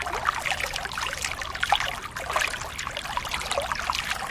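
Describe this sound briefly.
A small stream of water trickling over mossy rocks into a shallow pool: a steady, unbroken splashing made of many small, quick drips and splashes.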